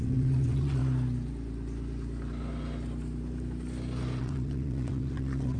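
Jeep Wrangler engine working the four-door Jeep up a rock ledge. The engine rises and falls in the first second and a half, settles to a steady pull, then pulls harder again from about four seconds in.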